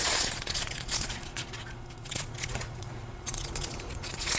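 Dry, papery onion skin crinkling and tearing as an onion is peeled by hand, in scattered crackles that are busiest near the start and again near the end, over a faint steady low hum.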